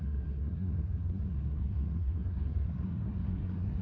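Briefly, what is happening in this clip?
A boat engine running steadily, a low even hum, with wash of water and wind over it.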